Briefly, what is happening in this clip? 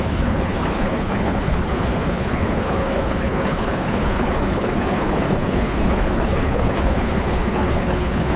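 Steady low engine rumble of a passing ultra-large container ship and its escort tug, with a faint hum, mixed with wind on the microphone and water noise.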